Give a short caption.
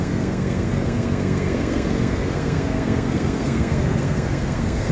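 Road and traffic noise from a moving vehicle.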